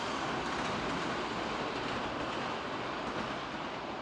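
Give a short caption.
Electric locomotive hauling a passenger train across a steel girder viaduct: a rumble with quick wheel clicks on the rails.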